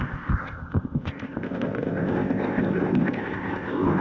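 Surf water rushing and splashing around a kayak as it is paddled out through shore break, with wind buffeting the microphone. The rush grows louder near the end as a breaking wave reaches the kayak.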